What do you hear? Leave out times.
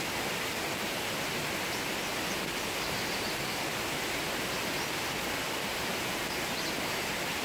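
Steady rain falling on the garden, an even hiss, with a few single sharp drips or taps now and then.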